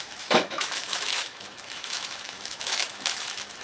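Thin plastic wrapping crinkling as a small packet is handled and opened by hand. There is a sharp crinkle about half a second in, then more crinkling around a second in and again near three seconds in.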